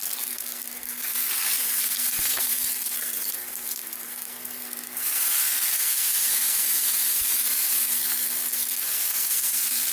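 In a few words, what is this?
vacuum cleaner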